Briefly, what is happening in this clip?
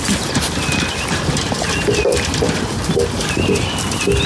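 Zwartbles sheep feeding at a metal trough.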